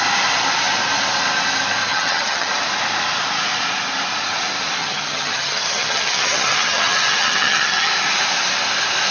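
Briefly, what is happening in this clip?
A steady hiss of rain mixed with distant traffic.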